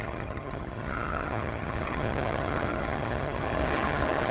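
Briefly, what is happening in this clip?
Bicycle rolling fast on wet asphalt: a steady hiss and rattle of tyres and bike, with wind rumbling on the microphone.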